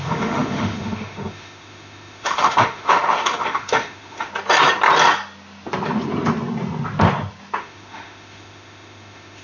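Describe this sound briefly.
Kitchen handling sounds over a faint steady hum: scattered knocks, rustling and clatter as things are picked up and set down.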